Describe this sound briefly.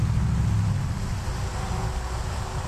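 Wind buffeting the microphone.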